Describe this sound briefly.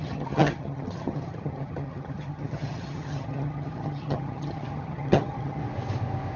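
Large cardboard box being handled and pressed down by hand.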